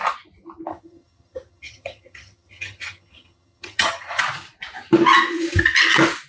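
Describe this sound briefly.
White cardboard packaging being handled: a cardboard sleeve and tray insert sliding, scraping and rustling in short separate strokes, with a few brief squeaky rubs.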